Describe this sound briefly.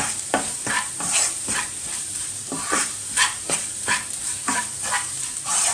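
Wooden spatula stirring sliced onions frying in coconut oil in a nonstick kadai, with the chilli powder just added.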